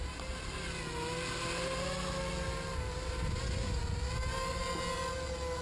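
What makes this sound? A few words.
quadcopter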